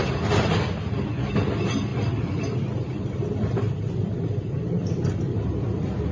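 Ghost train dark-ride car rumbling steadily along its track, with a few clicks and knocks from the wheels.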